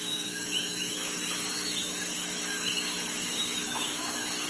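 Newly installed aquarium sump pump running with a steady electric hum, over a constant hiss of water splashing into the sump.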